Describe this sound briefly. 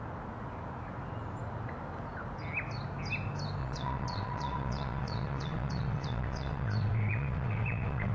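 Thrush nightingale singing: phrases of fast repeated clicking notes and short whistles, with pauses between phrases.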